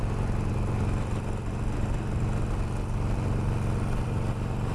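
Cruiser motorcycle engine running steadily at cruising speed, heard from the rider's seat with road and wind rush.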